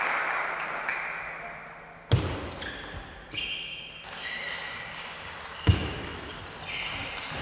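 Table tennis play: sharp knocks of the ball and paddles a second or more apart, two of them with a heavier thud, some followed by brief high ringing tones.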